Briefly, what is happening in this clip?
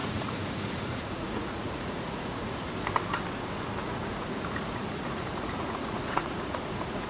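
A wooden chopstick stirs sugar melting into syrup in a small metal dalgona ladle over a portable gas burner. A steady hiss runs throughout, with a few sharp clicks of the stick against the ladle.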